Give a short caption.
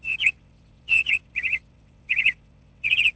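A small bird chirping: quick runs of short, high chirps, broken by brief pauses.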